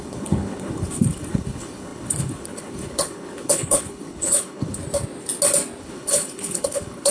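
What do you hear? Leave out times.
Metal bead pull chain of a Hunter Discovery ceiling fan clicking and jingling as a hand handles it, a run of sharp irregular clicks, over a steady faint hum from the spinning fan.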